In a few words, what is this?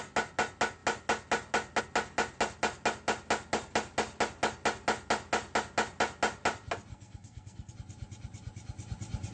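power hammer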